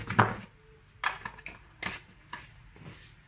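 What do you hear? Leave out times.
Kitchen handling noises at a stainless steel saucepan as milk is poured into the sauce: a quiet start.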